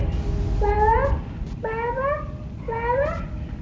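Domestic cat meowing over and over: four calls about a second apart, each one rising in pitch.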